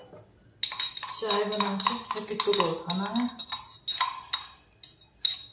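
Steel dishes and cutlery clinking and knocking as they are handled at a kitchen counter. A run of clicks starts about half a second in and dies away near the end.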